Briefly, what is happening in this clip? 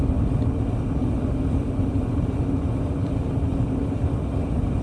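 Steady low rumble of wind buffeting a moving camera's microphone along with tyres rolling on asphalt during a road ride.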